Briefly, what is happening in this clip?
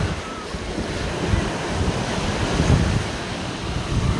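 Small surf breaking and washing up the sand of a beach in swelling, receding rushes, with wind buffeting the microphone.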